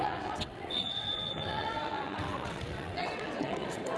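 Referee's whistle, one short steady blast about a second in, over spectators' chatter echoing in a gym hall, with a few sharp thuds of a volleyball.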